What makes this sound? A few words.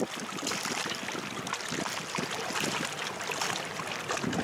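wind noise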